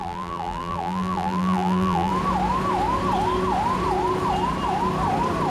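A siren wailing in a rapid up-and-down sweep, about three cycles a second, without a break, over the steady hiss of heavy rain.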